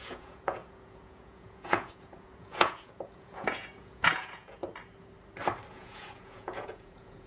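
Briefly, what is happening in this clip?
Chef's knife chopping raw potatoes into cubes.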